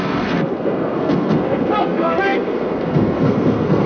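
Elevated subway train running on its tracks: a steady, dense rumble and clatter, with a brief burst of brighter noise at the very start.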